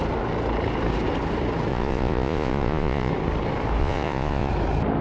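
Military attack helicopter flying low overhead: a steady rush of turbine engine and rotor noise.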